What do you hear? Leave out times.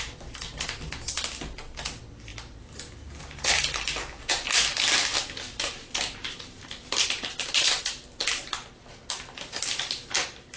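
Clear plastic packaging crinkling and crackling in irregular bursts, with small clicks, as a small USB-C adapter is unwrapped by hand.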